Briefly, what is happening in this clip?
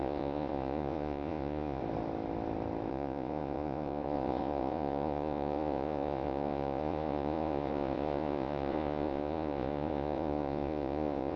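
SSR 125cc pit bike's single-cylinder four-stroke engine running steadily under way.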